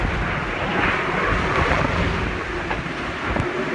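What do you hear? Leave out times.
Category 4 hurricane eyewall winds, over 140 miles an hour, with driving rain: a loud, steady rush of wind and rain, heavily buffeting the microphone.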